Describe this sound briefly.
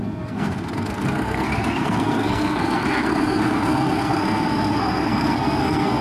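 Crawler bulldozer's diesel engine revving up and running hard.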